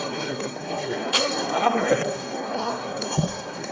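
Room sound of a gathering in a large hall with faint voices in the background. A single light clink rings briefly about a third of the way in, and a soft low thump comes near the end.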